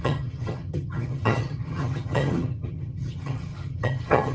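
Rummaging through a baseball equipment bag: scattered knocks, clicks and rustles of gear being moved about, with a sharper knock about four seconds in.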